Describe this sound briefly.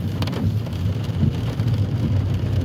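Inside a moving car in heavy rain: a steady low rumble of the car and its tyres on the wet road, with the hiss and patter of rain on the body and windshield.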